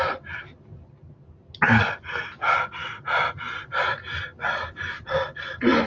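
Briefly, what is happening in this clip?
A man panting hard through an open mouth.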